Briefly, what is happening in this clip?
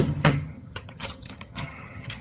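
Plastic packaging crinkling and rustling as it is handled.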